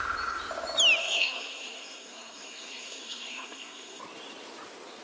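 Outdoor background noise with two quick falling bird-like whistles about a second in, then faint scattered chirps.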